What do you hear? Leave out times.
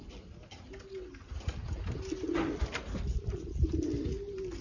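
Racing pigeons cooing.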